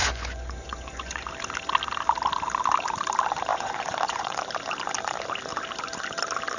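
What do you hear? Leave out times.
Hot water pouring in a steady stream from a stainless steel vacuum flask into an enamel mug.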